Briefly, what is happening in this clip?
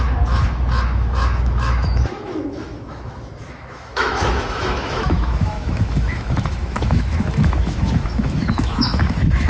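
Footsteps walking along a wooden boardwalk and a dirt path, an irregular run of soft thumps, with rustle from a hand-held camera.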